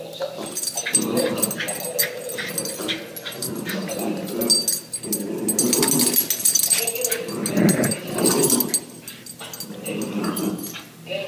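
Two West Highland White Terrier puppies tussling in a tug-of-war over a plush toy: dog vocal noises mixed with scuffling and rustling, loudest around the middle.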